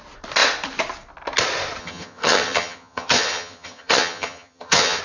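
Plastic toy foam-dart Gatling blaster clicking sharply as it is worked by hand: seven snaps of its spring mechanism, a little under a second apart, the first one weaker.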